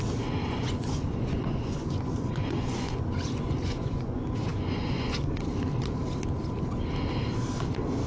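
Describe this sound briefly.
Trading cards in rigid clear plastic holders being handled and sorted: scattered light clicks and taps of plastic against plastic, with soft sliding scrapes, over a steady low hum.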